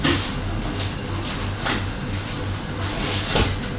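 Three sharp knocks over a steady low hum: the loudest about a quarter second in, a weaker one near the middle and another near the end.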